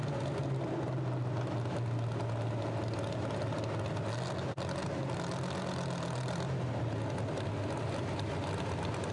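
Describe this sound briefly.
Pro Stock mini pulling trucks on Chevrolet S-10 bodies running at full throttle, each pulling a weight sled.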